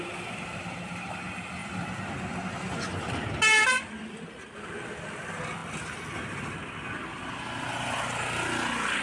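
Road traffic passing close by, motorcycles and trucks running, with one short vehicle horn toot about three and a half seconds in, the loudest sound. The traffic noise drops somewhat near the end.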